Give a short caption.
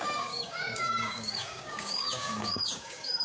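Children's voices in the background.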